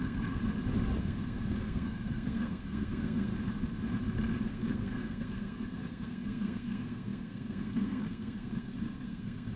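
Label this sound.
bicycle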